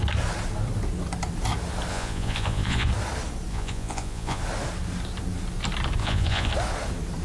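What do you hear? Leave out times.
Computer keyboard typing in short bursts with pauses between them, over a steady low background hum.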